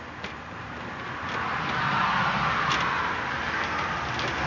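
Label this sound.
vehicle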